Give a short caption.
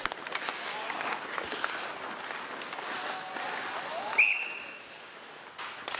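Ice hockey rink during play: a steady scraping of skates on ice, sharp clacks of sticks and puck, and spectators shouting.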